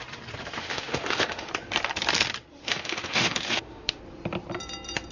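Squares of milk chocolate clattering into a bowl as they are dropped in by hand, a quick irregular run of small clicks and taps.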